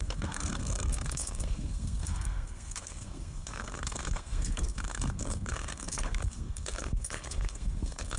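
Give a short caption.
Rustling and handling noise on a phone microphone carried while walking, with many small irregular clicks and knocks over a low rumble.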